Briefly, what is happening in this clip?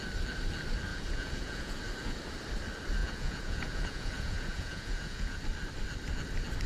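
Wind buffeting the microphone over the steady wash of surf breaking on the beach, with a faint steady high whine running underneath.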